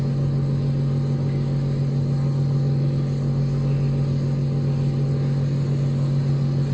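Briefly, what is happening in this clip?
Steady low machine hum.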